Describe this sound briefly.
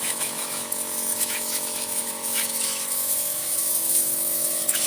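A 12-volt DC mini water pump running with a steady hum, while its jet hisses and splatters against a scooter's wheels and bodywork, the spray louder in short spurts now and then.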